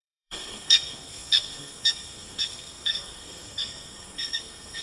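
Gulls giving alarm calls: short, sharp notes repeated about twice a second, slowly fading. The birds are mobbing a person near their chicks, apparently taking him for a threat to their young.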